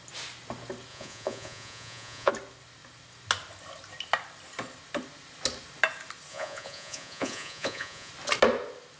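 Wooden spoon scooping boiled tomatoes and chiles out of a bowl of their cooking water into a plastic blender jar: scattered clinks and knocks with wet drips and plops. The loudest knock comes near the end.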